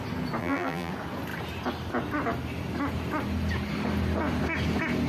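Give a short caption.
A flock of domestic ducks quacking.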